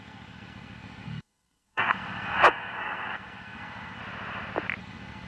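Police scanner radio static: an open channel hissing over a low hum, with no voice. It drops out briefly about a second in, comes back with a click and a sharp crackle, and cuts off near the end.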